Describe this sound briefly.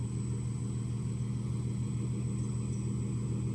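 Common rail test bench driving a Denso HP0 diesel supply pump through a test run.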